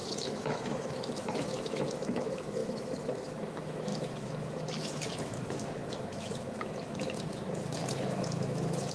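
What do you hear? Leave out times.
Steady rush of water from a salon shampoo-basin tap, with scattered small clicks and handling sounds.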